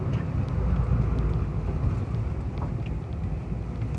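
Car cabin noise on an unpaved road: a steady low rumble of tyres and engine with faint scattered rattles. The rumble swells about a second in as a large truck passes close alongside.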